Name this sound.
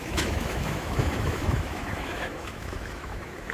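sea waves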